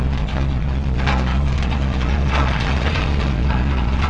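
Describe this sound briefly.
1917 Fowler BB steam ploughing engine working.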